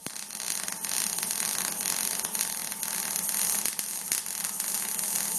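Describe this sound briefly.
MIG welder arc crackling and sizzling steadily as a bead is run along a patch of thin 22-gauge sheet steel.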